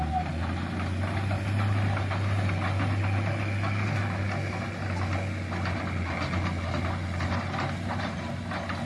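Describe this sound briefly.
Hitachi Zaxis 210F excavator's diesel engine running steadily at a low hum.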